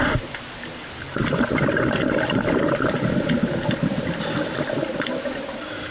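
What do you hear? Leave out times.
Scuba regulator breathing underwater.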